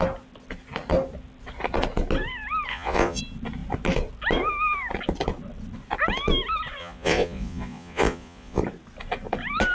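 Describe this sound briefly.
Young kittens mewing over and over, short high cries that rise and fall in pitch, with frequent sharp clicks and knocks between them and a faint steady hum underneath.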